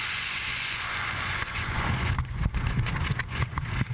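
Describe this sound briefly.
Loud, steady freefall wind rushing and buffeting over the camera microphone during a skydive.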